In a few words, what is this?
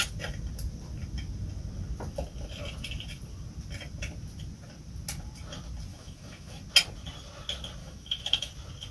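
sewing machine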